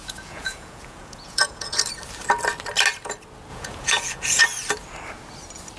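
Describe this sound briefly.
Steel pin and bushings of a pin-and-bushing kit clinking against the steel top bracket of a Cat hydraulic hammer as they are fitted into its lower pin bore.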